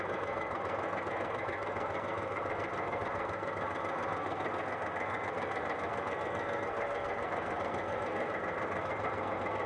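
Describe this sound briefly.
EMD 645 V12 turbocharged two-stroke diesel engine running steadily, heard up close over its uncovered rocker arms and valve gear, which clatter busily under the engine's sound.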